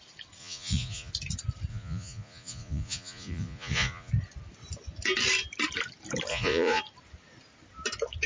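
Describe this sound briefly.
Whole spices tipped into a pot of hot water, with irregular small splashes and drips as they go in.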